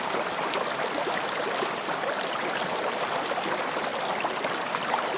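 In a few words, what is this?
stream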